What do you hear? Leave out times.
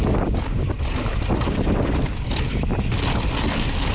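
Wind buffeting the camera microphone as a downhill mountain bike rolls down a dirt trail, with a steady low rumble and frequent small knocks and rattles from the bike over rough ground.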